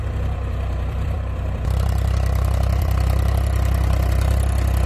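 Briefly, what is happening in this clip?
Powertrac Euro 50 tractor's three-cylinder diesel engine running steadily under load while pulling a mouldboard plough through the soil.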